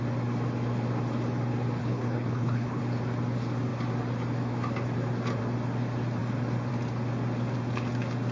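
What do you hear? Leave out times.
Steady low hum and hiss of a fish room's running aquarium pumps and aeration, with a few faint clicks of plastic bags and containers being handled.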